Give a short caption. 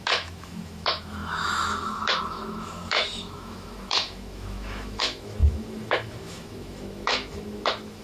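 Silicone pop-it fidget toy being pressed bubble by bubble.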